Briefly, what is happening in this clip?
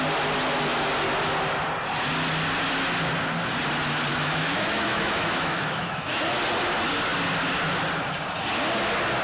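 Monster truck engines, supercharged big-block V8s, revving hard and loud, their pitch rising and falling as the trucks drive and wheelie.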